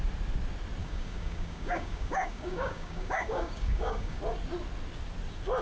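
A dog barking: a quick run of about eight short barks over roughly three seconds, then a single bark near the end.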